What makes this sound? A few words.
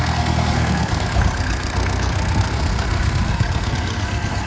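tractor engine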